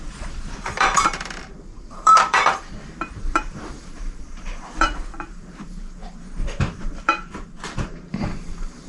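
Metal cups and flatware clinking against each other and a metal tray, in two loud clusters about one and two and a half seconds in, then scattered lighter clinks and knocks.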